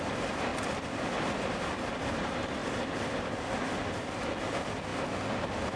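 Car driving along a dirt road, heard from inside the vehicle: a steady rumble of engine and road noise.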